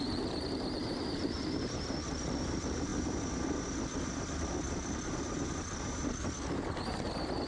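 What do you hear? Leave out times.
Redcat Volcano EPX RC truck's brushed electric motor and drivetrain whining at full throttle on a 3S battery, beyond the motor's 2S rating. The high whine climbs in pitch as the truck speeds up, breaks off.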